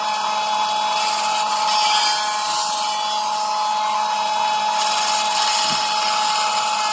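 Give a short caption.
A bandsaw cutting a pine board.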